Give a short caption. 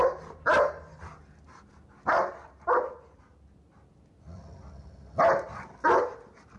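Dogs barking during rough play.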